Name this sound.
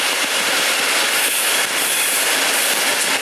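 train wheels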